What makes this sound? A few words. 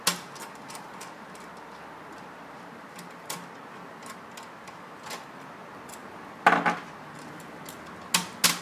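screwdriver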